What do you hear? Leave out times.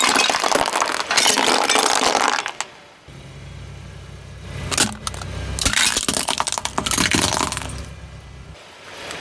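A car tyre rolling over and crushing objects on asphalt: plastic yogurt pots and a piggy bank crack and crunch in several separate bursts, with a car engine running low under some of them.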